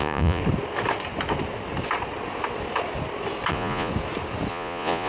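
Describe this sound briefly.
Plastic clicks and knocks from handling a washing machine's control board and its plastic panel housing.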